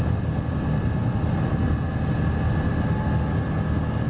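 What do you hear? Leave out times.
Cabin noise of a Boeing 777-300ER's GE90-115B engines at takeoff power through the takeoff roll and initial climb: a loud, steady rush with a deep rumble and a few steady whining tones above it. Heard from inside the cabin.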